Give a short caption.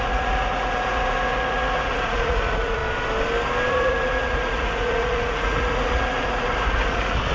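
Heavy diesel earthmoving machine running, a dense low rumble under a steady pitched whine.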